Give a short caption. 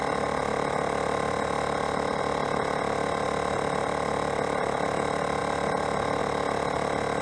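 Ferrex cordless mini air compressor switched on and running steadily, pumping up a trailer tyre from about 55 towards 60 psi.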